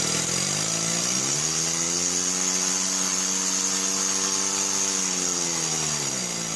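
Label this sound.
steam engine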